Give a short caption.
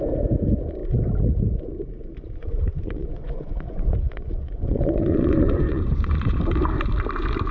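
Water moving against a submerged camera.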